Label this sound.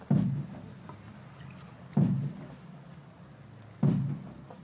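bass drum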